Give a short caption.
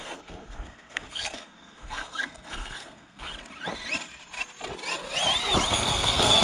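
Electric RC truck running hard on battery power: a high motor whine that rises and falls again and again with the throttle, mixed with short knocks and scuffs from the truck on the ground.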